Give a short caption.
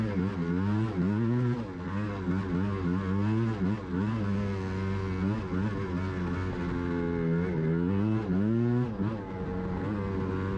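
1985 Yamaha Tri-Z three-wheeler's 250 cc two-stroke single-cylinder engine being ridden hard. Its pitch climbs under throttle and drops back, again and again.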